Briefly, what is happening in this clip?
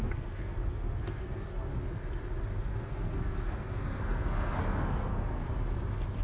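Wind buffeting the GoPro's microphone on a moving bicycle, a steady low rumble with a few small clicks and rattles.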